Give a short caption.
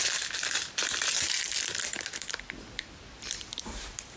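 A food wrapper being crinkled by hand: a few faint rustles.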